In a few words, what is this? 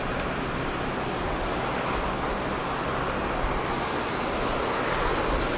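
aircraft engine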